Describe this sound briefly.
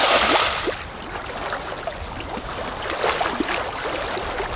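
River water gurgling and lapping around a small wooden boat.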